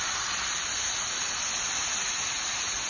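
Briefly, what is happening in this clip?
Flap steak sizzling steadily in a ridged cast-iron grill pan over high heat, an even hiss from the meat and the lime juice in the pan.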